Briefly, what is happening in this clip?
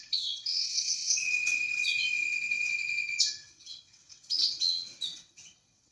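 Spanish Timbrado canaries singing against one another.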